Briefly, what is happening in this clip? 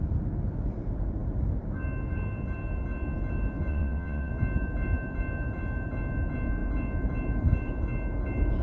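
Approaching Norfolk Southern freight train heard from a distance as a steady low rumble.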